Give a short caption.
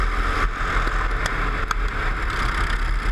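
Go-kart engine running hard around a circuit, its pitch rising and falling as the kart brakes and accelerates through the corners, with wind buffeting the onboard microphone.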